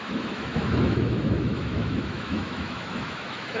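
Heavy rain pouring down onto a flooded street, with a low rumble of thunder that builds about a third of a second in and fades out by about three seconds.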